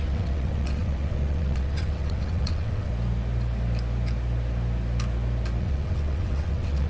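Light, scattered metal clicks and ticks as small parts of a boro-style vape box mod are handled and threaded together, over a steady low hum.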